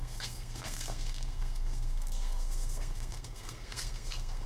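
Pages of a glossy photo book being turned by hand: a few short paper rustles and flicks over a steady low hum.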